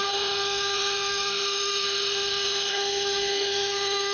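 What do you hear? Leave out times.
CNC router spindle running with an end mill cutting a clamped metal plate: a steady whine made of several tones over the hiss of the cut.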